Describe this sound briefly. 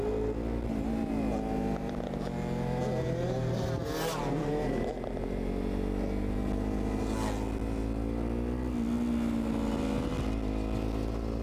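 Kawasaki motorcycle engine under way, its pitch climbing and dropping again and again as the rider accelerates and changes gear, with wind rushing over the microphone.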